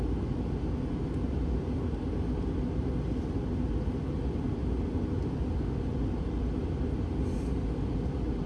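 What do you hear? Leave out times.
Steady low rumble of cabin noise inside an Airbus A321 airliner, holding an even level throughout.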